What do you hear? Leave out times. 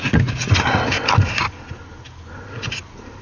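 Hard plastic scraping, rustling and a few sharp clicks as a car's accelerator pedal unit is worked loose from its floor mount by hand.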